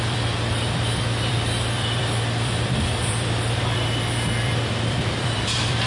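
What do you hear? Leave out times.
Steady background drone: a low hum under an even hiss of noise.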